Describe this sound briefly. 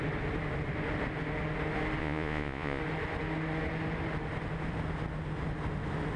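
Car engine and exhaust pulling steadily while driving through a road tunnel.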